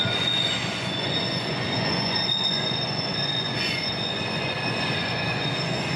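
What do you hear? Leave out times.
Wheels of open-top trash cars on a passing freight train squealing on a sharp curve. Several steady high-pitched squeals come and go over a constant low rumble of wheels on rail.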